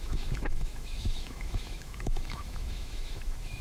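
Soft, scattered clicks and small mouth and handling noises picked up close by headset microphones as gummy sweets are picked up, with a couple of sharper ticks.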